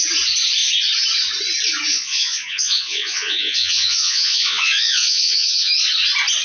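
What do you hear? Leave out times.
Birds calling without a break: harsh squawks over a dense, high chatter, with helmeted guineafowl among the callers.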